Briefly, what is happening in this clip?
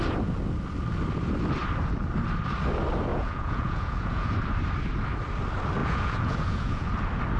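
Wind rushing over the microphone of a camera worn while skiing fast downhill, a steady low rumble, with skis hissing and scraping across the snow through several turns.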